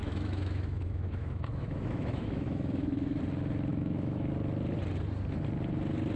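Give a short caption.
Motorcycle engine running at highway speed, its pitch rising and falling with the throttle, over constant wind and road noise.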